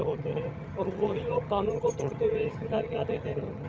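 Speech from a voice further from the microphones, quieter than the main speaker, over a low steady rumble of traffic.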